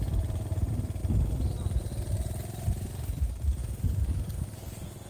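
A small engine running with a fast, even low rumble that fades away near the end, with voices talking over it.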